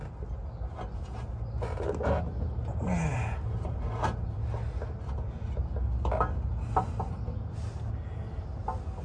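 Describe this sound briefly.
Scattered light metal knocks and scrapes as a truck's torsion-bar key is worked into the frame crossmember by hand, over a steady low hum.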